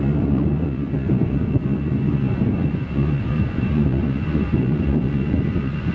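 Airbus A320-200's twin jet engines running steadily as the airliner rolls along the runway: a low rumble with a thin, steady high whine above it.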